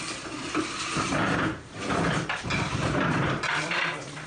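People moving about an office: wooden knocks and clacks as office chairs are shifted, mixed with indistinct voices.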